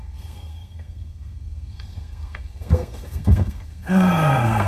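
Over a steady low hum, small metal parts click twice as a new carburetor is worked onto a Stihl 026 chainsaw by hand. Near the end comes a low groaning voice about a second long, sliding down in pitch.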